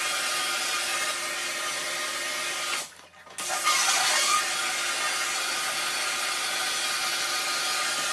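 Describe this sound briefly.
Wet blasting cabinet at work: the blast gun spraying a slurry of fine glass bead and aluminum oxide onto a machined 6061 aluminum part, a steady hiss with a faint hum beneath.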